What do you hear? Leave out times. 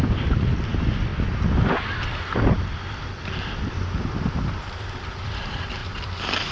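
Wind buffeting an action camera's microphone on a moving bicycle, with rumble from the tyres on rough, cracked pavement.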